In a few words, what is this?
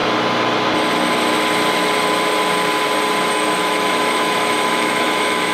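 lathe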